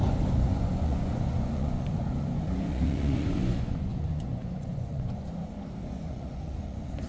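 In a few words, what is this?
car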